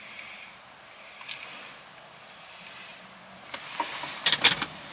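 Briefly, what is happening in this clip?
A woman eating a frosted sugar cookie in a car: light rustling and clicks of handling the cookie and its paper.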